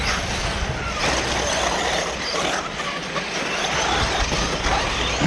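Radio-controlled off-road race cars running on a dirt track, their motors whining and gliding up and down in pitch as they speed up and slow down.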